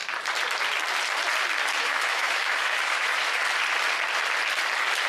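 Audience applauding: a few scattered claps that swell within half a second into steady, dense clapping.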